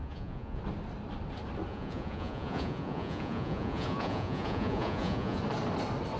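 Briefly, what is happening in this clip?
A 2 ft narrow-gauge train passing at close range: the rumble of the coaches on the track, with irregular clicks of wheels over rail joints.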